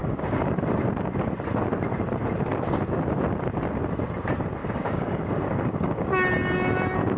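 Steady running noise and wind rush of a moving passenger train, heard from on board. Near the end a train horn sounds once, a single steady note held for about a second.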